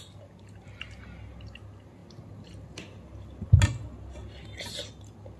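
Wet chewing and mouth smacks of someone eating soft ripe mango, with small scattered clicks. A single loud thump about three and a half seconds in.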